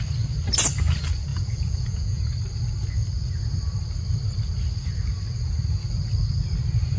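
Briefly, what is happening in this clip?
Steady high-pitched chorus of forest insects chirring without a break, over a low rumble.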